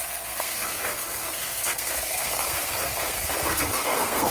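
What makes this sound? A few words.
spray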